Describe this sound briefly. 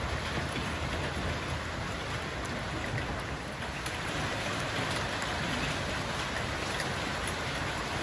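Hail and rain falling steadily, a dense patter of countless small impacts.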